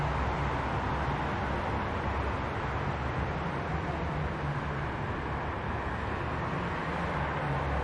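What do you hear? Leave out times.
Streetcar and road-traffic ambience: a steady low motor hum under a continuous hiss of noise, slowly swelling and easing, with no distinct single event.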